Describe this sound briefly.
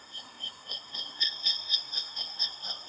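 Japanese sparrowhawk calling.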